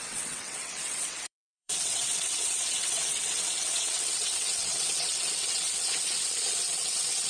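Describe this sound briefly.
Heavy rain falling, with rainwater pouring off a roof edge in streams as a steady rushing wash.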